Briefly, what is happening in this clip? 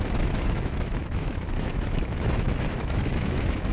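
A moving train heard from on board: a loud, steady rushing noise, heavy with wind buffeting the microphone, with no distinct wheel clicks.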